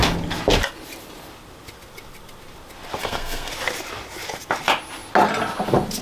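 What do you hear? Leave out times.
Dishes and utensils being handled: repeated knocks, clinks and scrapes.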